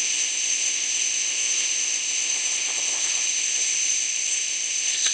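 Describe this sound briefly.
Loud, steady, shrill insect chorus of swamp forest, made of two continuous high bands.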